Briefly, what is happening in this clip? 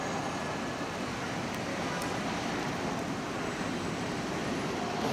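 Steady rushing drone of airliner jet engines at low thrust as a jet taxis at the airport.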